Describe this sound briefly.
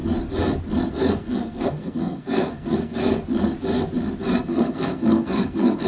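Wood rasp scraping back and forth across a carved wooden tail in quick, even strokes. It is worked cross-grain with a lighter hand to smooth out the grooves that its teeth leave along the grain.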